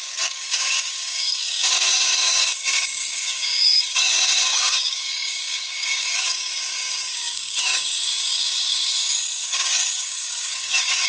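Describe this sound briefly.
Bandsaw running and cutting plywood along a curved line, the cutting noise swelling in repeated louder stretches as the blade is fed through the wood.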